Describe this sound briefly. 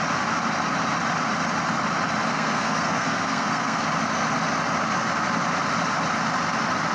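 Steady diesel engine noise from heavy equipment at work, a Kenworth T800 semi and the machinery of a high-dump cart that is lifting to load chopped ryegrass into its silage trailer.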